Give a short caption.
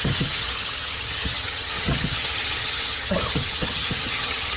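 Mahi-mahi fillets frying in hot oil: a steady sizzle, with a few soft low knocks now and then.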